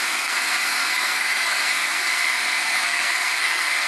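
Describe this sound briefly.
Silvercrest SSMS 600 E6 600 W hand blender running on turbo in its chopper attachment, chopping parsley, a steady motor noise with a high whine.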